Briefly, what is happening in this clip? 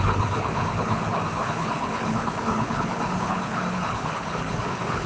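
Model GWR trains running on the layout: a steady electric-motor whine with the wheels rumbling on the track.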